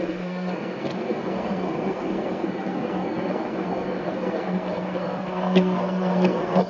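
Handheld immersion blender running in a tall plastic beaker, puréeing butternut squash with a little water: a steady motor hum under a wet churning, swelling briefly near the end before the motor stops.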